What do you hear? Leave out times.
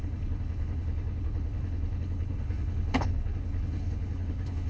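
Off-road vehicle's engine idling steadily.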